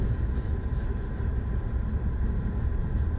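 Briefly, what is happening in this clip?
SJ passenger train rolling along the track, heard from inside the carriage.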